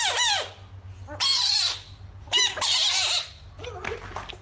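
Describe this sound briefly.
Bullfrogs screaming in alarm as a toy is pushed at them.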